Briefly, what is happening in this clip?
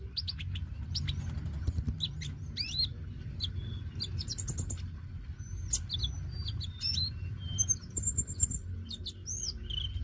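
Male Van Hasselt's sunbird (kolibri ninja, 'konin') singing steadily: rapid runs of thin, high-pitched chirps, short trills and quick falling notes.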